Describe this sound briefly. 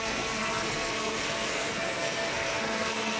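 Hydraulic waste-paper baler running: a steady machine drone with a constant hum and its overtones, the hum swelling a little at times.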